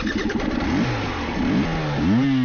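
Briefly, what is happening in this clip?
Two-stroke enduro motorcycle engine running loud on a rough mountain trail. The revs rise and fall again and again as the throttle is worked.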